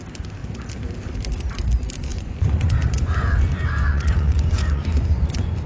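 Wood fire burning in a mud oven, crackling over a low steady rumble. A crow caws a few times about two and a half seconds in.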